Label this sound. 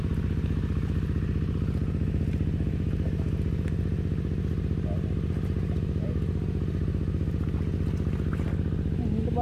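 engine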